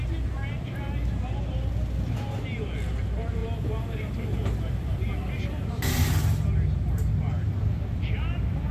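Several people talking over a steady low rumble, with a brief burst of hissing air about five and a half seconds in.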